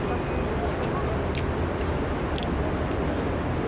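Outdoor urban ambience: a steady low rumble with an indistinct murmur of background voices, and a few short sharp clicks about a second and a half apart.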